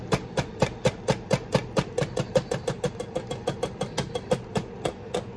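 A utensil beating ground chicken in a stainless steel pot, clacking against the metal in a fast, even rhythm of about five strikes a second.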